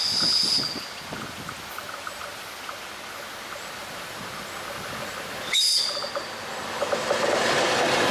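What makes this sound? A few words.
diesel train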